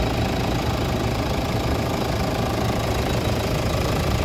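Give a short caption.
Toyota Land Cruiser Prado's four-cylinder D-4D common-rail turbo-diesel engine idling steadily.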